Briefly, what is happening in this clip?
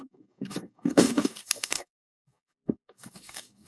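Brown kraft-paper packaging being handled: rustling, scraping and sharp crackles in several bursts.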